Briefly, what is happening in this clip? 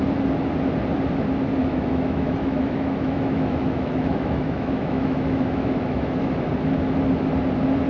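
Steady road noise of a car driving at an even speed, tyre and engine noise with a constant low hum at one pitch, heard from inside the cabin.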